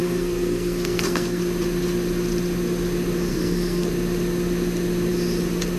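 Steady low electrical hum, with a few faint small clicks of thin hook-up wire being handled about a second in and again near the end.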